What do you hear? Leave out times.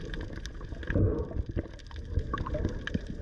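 Muffled water movement heard through an underwater camera's housing: a continuous low rushing and gurgling.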